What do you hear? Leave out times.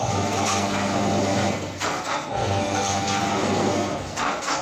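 Automatic pouch packing machine running through its cycle.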